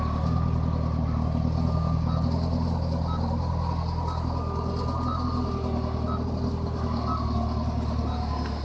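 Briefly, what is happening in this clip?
Princeton Piggyback PB70 truck-mounted forklift's engine running as it manoeuvres with a load of lumber.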